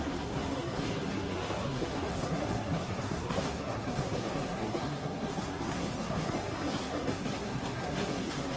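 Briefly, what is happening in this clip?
Freight train of boxcars and open gondola wagons rolling past close by: a steady rumble of wheels with repeated clicks over the rail joints. Thin, faint wheel squeals ride over it, drifting slowly upward in pitch.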